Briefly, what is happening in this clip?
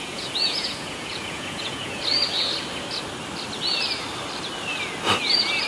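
Dawn chorus of several songbird species.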